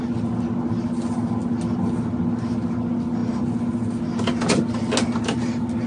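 A steady low mechanical hum, with a few short clicks about four and a half seconds in.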